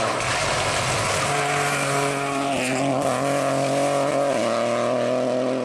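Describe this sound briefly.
Peugeot 208 Rally4 rally car's turbocharged three-cylinder engine driven flat out on a special stage, the revs climbing and dropping again and again through gear changes and braking for corners.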